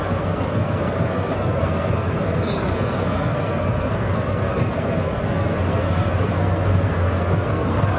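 Steady crowd ambience of a football stadium: a continuous low rumble of many voices, with no distinct cheer or chant standing out.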